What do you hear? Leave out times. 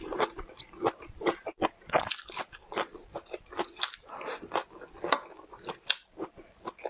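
Close-miked eating: a fast, dense run of crisp crunches and chewing as broccoli florets and a soft bun are bitten and chewed.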